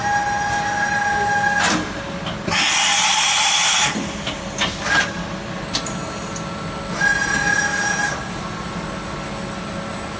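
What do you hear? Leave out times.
Deckel Maho DMU 50 Ecoline five-axis CNC machining centre running.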